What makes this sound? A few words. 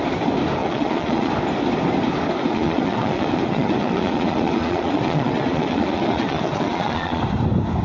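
train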